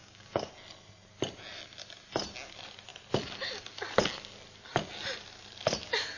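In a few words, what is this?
footsteps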